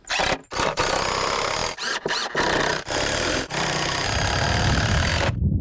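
DeWalt cordless impact driver driving a long screw into plywood, its motor whining and its hammer mechanism rattling under load. It runs in a few short bursts, then in one long run with brief pauses, and stops sharply about five and a half seconds in.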